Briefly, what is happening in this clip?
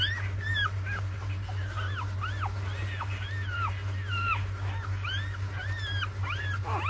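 Four-day-old puppies whimpering and squeaking.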